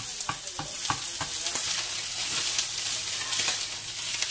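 Fish belly fillets frying on a hot griddle with a steady sizzle. Over it, a chef's knife chops red chilli on a plastic cutting board about three times a second for the first two seconds.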